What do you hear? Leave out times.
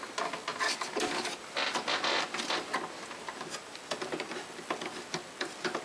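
Brass nuts being turned by hand on the threaded stem of a euro-style torch connector in a MIG welder's wire-feed unit.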